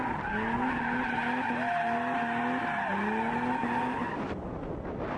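BMW E30 with a welded rear differential spinning donuts, heard from inside the cabin: the rear tyres squeal while the engine revs climb and drop again and again, showing the welded diff locking both rear wheels. The squeal and revving stop about four seconds in, leaving a rushing rumble.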